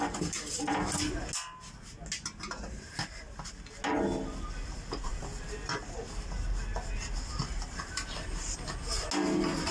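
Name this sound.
metal panel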